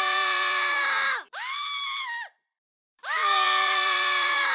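Voice-acted shouting: a long, loud held yell like a war cry, a shorter quieter call that rises and falls in pitch, then after a short pause another long loud held yell.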